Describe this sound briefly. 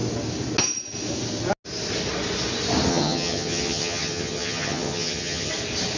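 Cylinder boring machine cutting the freshly sleeved bore of an engine block: a steady high-pitched metallic machining hiss over a faint steady hum, with scattered clinks.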